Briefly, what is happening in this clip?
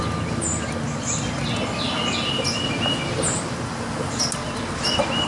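Birds chirping in short repeated runs of quick notes over faint outdoor background noise, with a few light clicks of the carburetor being handled.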